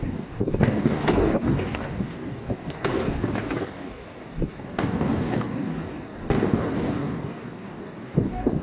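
Aerial fireworks display: shells bursting overhead in a string of sharp bangs, each trailing off into echoing rumble and crackle.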